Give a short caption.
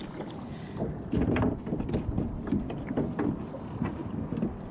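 Water lapping against a small boat's hull, with scattered clicks and knocks from handling the fishing rod and reel.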